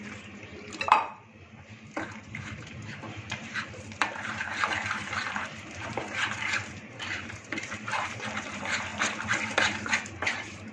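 A hand mixing ragi, rice and wheat flour with curd and water into a thick batter in a glass bowl: irregular wet squishing and small clicks against the glass. There is a short louder knock about a second in.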